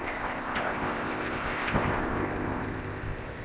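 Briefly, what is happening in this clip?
A vehicle driving past.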